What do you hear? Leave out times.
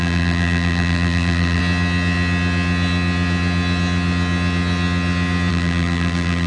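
Tormach CNC mill face-milling metal stock with a Shear Hog face mill under flood coolant: a steady, pitched hum.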